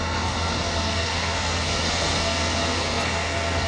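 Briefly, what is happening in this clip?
Twin turbofan engines of a taxiing J-AIR Embraer E-Jet running with a steady jet whine and rush.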